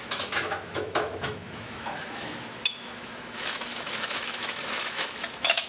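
Metal parts being handled on a steel roll-cage chassis: scattered clicks, rattles and rubbing, with one sharp click about three seconds in and a quick run of clicks near the end, over a steady low hum.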